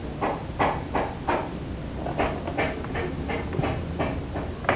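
A laptop memory module being pushed into its slot in the underside memory bay, with fingers pressing and tapping on the module and the plastic case. It makes a run of short clicks and taps, about three a second and uneven, with the sharpest click near the end.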